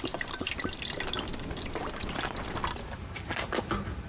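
Water dripping and trickling, a dense run of small drops. About three seconds in it thins out to a few separate clicks.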